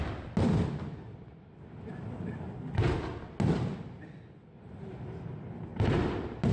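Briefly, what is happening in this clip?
Aerial firework shells bursting overhead.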